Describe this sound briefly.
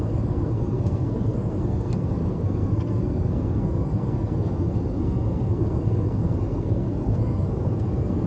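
Steady low drone of a jet airliner cabin in flight.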